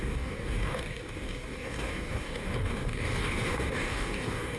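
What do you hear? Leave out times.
Gale-force wind and breaking seas rushing around a small sailboat running downwind, a steady roar of wind and water with scattered sharp knocks through it.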